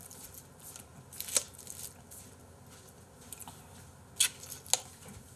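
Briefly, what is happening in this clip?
Sporadic sharp clicks and light rustles from eating: chopsticks tapping the plastic tray and a dried laver (gim) sheet being handled to wrap raw beef, with chewing between.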